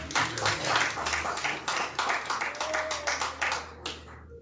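A congregation clapping, quick and uneven, with a voice or two calling out over it. The clapping stops about four seconds in.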